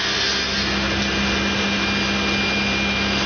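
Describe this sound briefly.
Multi-blade panel rip saw running and ripping wood panels: a loud, steady mix of hiss and whine over a low hum.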